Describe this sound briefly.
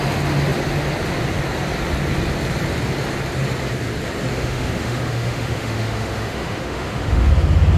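Rushing water of the Youghiogheny River, a steady wash that fades gradually.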